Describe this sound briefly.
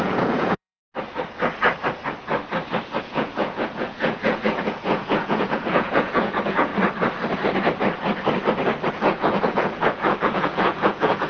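Two steam tank locomotives double-heading a passenger train, chuffing with rapid, even exhaust beats that grow a little louder as they approach.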